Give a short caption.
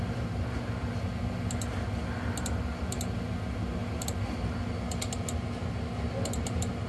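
Computer mouse button clicking, a dozen or so sharp clicks, many in quick pairs like double-clicks, over a low steady hum.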